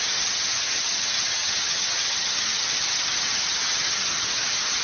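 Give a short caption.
Indoor rain-curtain waterfall fountain: water pouring from a ceiling oculus in many thin streams and splashing into a shallow pool, a steady even hiss.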